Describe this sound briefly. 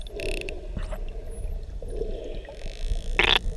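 Indo-Pacific bottlenose dolphins heard underwater: thin whistles gliding up and down and scattered sharp clicks, over a constant wash of water noise.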